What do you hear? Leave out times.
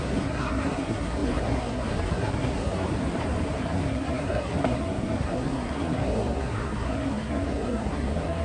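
Subway station escalator running upward: a steady low mechanical rumble with a faint hum held at one pitch.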